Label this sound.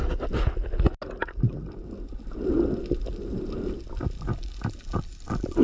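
water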